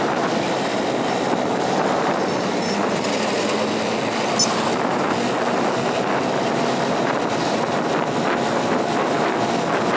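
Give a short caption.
Steady running noise of a vehicle travelling on a road: engine and tyre noise without a break, with a faint whine that wavers in pitch.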